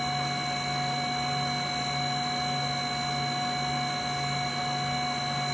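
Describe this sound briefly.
HumminGuru ultrasonic record cleaner running its drying cycle: fan motor humming steadily with a constant whine, the low hum pulsing gently as the record turns slowly in the slot.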